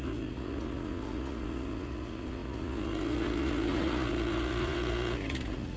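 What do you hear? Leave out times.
Motorcycle engine heard from the rider's seat while riding.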